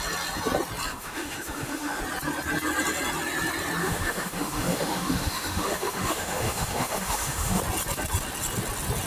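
A vehicle driving along a paved road: steady road and wind noise with a faint engine hum and irregular low rumbles from wind.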